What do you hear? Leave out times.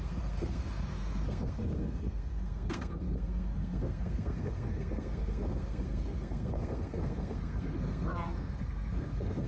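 Ford 400 V8 idling steadily with a low, even rumble through dual Flowmaster exhausts.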